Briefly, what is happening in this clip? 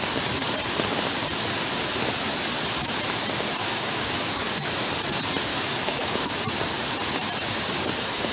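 Heavy downpour falling steadily onto a flooded footpath: an even, unbroken hiss of rain.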